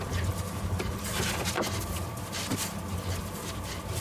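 Hands pressing and stretching sticky pizza dough out by the fingertips on a floured wooden board: faint soft patting and rubbing, with one sharp click a little under two seconds in.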